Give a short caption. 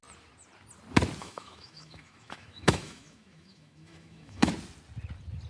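A long wooden pole beating a sack of dried maize cobs, which threshes the kernels off the cobs.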